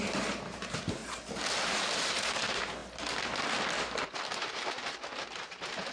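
Cardboard box being opened and a clear plastic bag rustling and crinkling as a wrapped motorcycle fuel tank is lifted out of it, with two louder swells of rustling in the middle.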